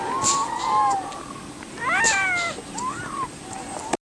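Harp seal pup in its white coat calling: one long wavering cry, a second that rises and falls about two seconds in, and a short cry near the end.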